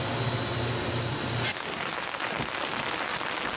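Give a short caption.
Steady low hum of kitchen equipment.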